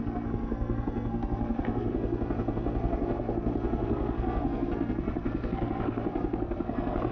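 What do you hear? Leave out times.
Bell 205A-1 helicopter flying low overhead with a longline slung beneath it.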